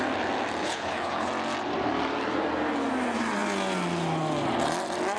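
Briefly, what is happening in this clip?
Open-cockpit sports-prototype race cars running hard past on a circuit, engines revving up and down through gear changes.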